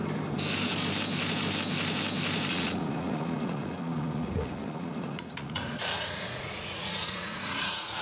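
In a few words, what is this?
workshop machine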